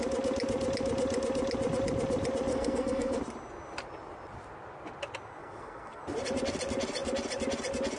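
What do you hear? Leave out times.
Smart Fortwo 451's 1.0-litre three-cylinder petrol engine cranking on the starter without firing, in two runs.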